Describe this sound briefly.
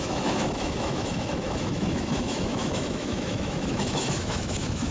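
Regional train running along the track, heard from an open carriage window: a steady rumble of wheels on rail.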